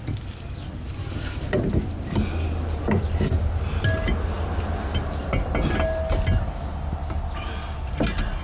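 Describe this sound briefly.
Metal clinks and knocks from a brake caliper being handled and seated over a front brake rotor.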